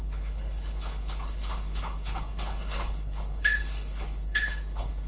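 Rapid, heavy breathing and quick light strokes of a person doing fast runs and burpees on an exercise mat, about three strokes a second. Two short high squeaks come a little after halfway.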